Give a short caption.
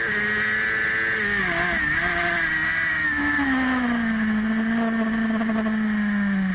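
Superbike engine at full race pace.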